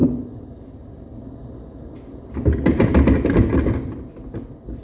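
Workshop handling noises, metal engine parts and tools being moved on a workbench: a sharp knock just after the start, then about a second and a half of clattering and clinking, over a steady background hiss.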